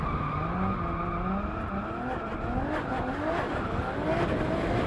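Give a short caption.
Nissan Silvia S15 drift car with a swapped Toyota 2JZ straight-six and T-78 turbo, revving up and down again and again through a drift, with tyres skidding.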